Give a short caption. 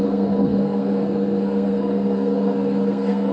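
Steady electrical hum made of several constant tones over a faint hiss.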